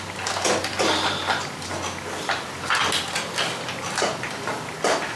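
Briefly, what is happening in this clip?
Hard plastic toy parts clicking and knocking at irregular intervals as the Miles Exo-flex suit toy is handled and the small Miles figure is fitted into its clear dome.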